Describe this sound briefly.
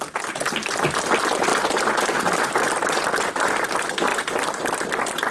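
Audience applauding.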